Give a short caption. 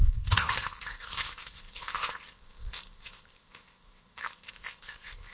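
Hands washing and peeling wild plant stalks in a shallow pan of water: irregular small splashes and sloshing.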